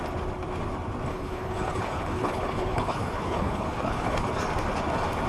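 Steady engine and road rumble inside an old bus cruising along the highway, with a faint steady whine that fades out about halfway through.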